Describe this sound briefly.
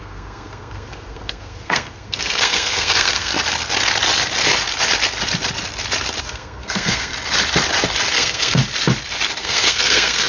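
Clear plastic wrapping crinkling as a plastic hand grip exerciser is pulled out of it, in bursts with short breaks.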